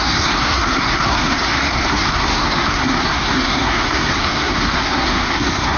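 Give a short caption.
Dolphin robotic pool cleaner's pump jetting water up through the pool surface.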